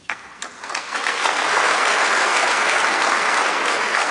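Audience applauding: a few scattered claps in the first second quickly build into steady, full applause from a large crowd.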